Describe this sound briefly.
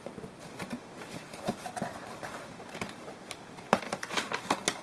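Plastic bags, a bubble-wrap sleeve and paper crinkling and rustling as they are handled, with scattered clicks and taps. The handling comes in two busy stretches.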